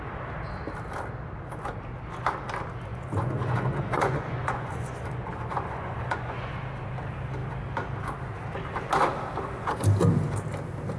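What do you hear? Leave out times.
Scattered small clicks and knocks of objects being handled, irregularly spaced and echoing in a stone church, over a faint low hum.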